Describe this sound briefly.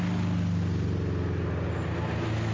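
Subaru Impreza rally cars' turbocharged flat-four engines at full throttle, rising in pitch as they accelerate and dropping back at each gear change, several times over.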